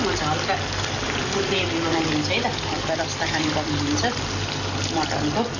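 Water poured from a steel cup into a curry simmering in a kadai, under a steady low hum and a voice.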